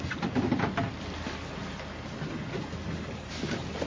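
Water slapping and splashing against a boat's hull in irregular strokes, over a steady low hum.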